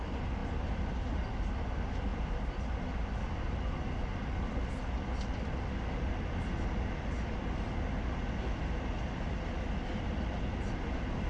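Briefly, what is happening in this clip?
Running noise of a JR Special Rapid Service electric train heard from inside the car at speed: a steady low rumble with a few faint ticks.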